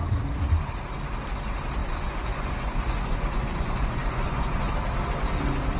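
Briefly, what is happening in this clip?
Idling road traffic heard from inside a stopped car: a steady low engine rumble from trucks standing close by, with general street noise over it.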